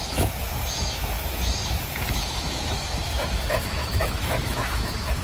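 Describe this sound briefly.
Cicadas singing faintly in a pulsing chorus.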